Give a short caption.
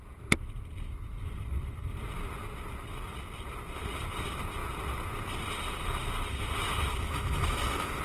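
Wind rushing over a motorcycle-mounted camera, with road noise, while riding.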